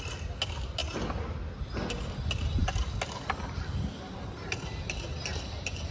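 Hammer tapping on metal in an even rhythm, about two to three strikes a second with a brief pause midway, as an ox's hooves are worked on and fitted with iron shoes (lala).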